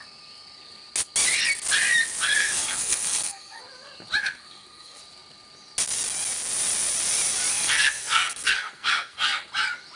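Shiba Inu puppy whimpering and yipping in short high cries, a quick run of about seven near the end. Two stretches of loud rushing hiss, starting about a second in and again about five and a half seconds in, are the loudest sounds.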